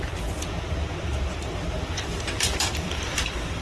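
Low steady room hum with a few faint clicks and taps in the second half.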